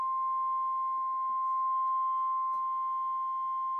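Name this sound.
alert tone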